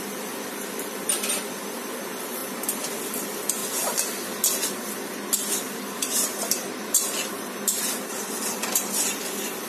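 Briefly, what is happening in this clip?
Metal spatula scraping and clinking against a metal kadai while cooked green-mango pieces are stirred.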